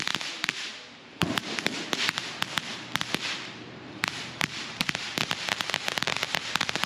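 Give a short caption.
Popcornators crackling fountain firework spraying sparks.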